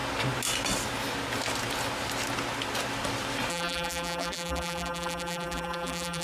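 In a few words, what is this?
pouring water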